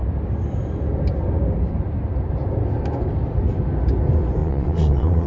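A steady low rumble, with a few faint light clicks as hands work hose and wiring connectors on an engine's intake.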